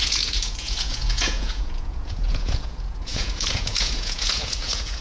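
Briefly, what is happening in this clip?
Close-up crinkling and rustling of a red KitKat paper bag and small wrapped sweets being handled, in irregular bursts with a few brief pauses.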